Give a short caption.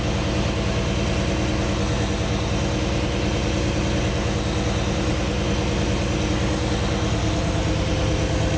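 The 5.7-litre TBI V8 of a 1995 GMC Suburban idling steadily with its valve cover off, while an intake rocker arm nut is slowly backed off to find where that valve starts clacking.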